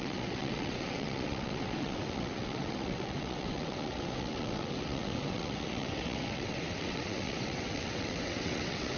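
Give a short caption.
A swollen river rushing and churning over rocks in a steady, continuous wash of water noise.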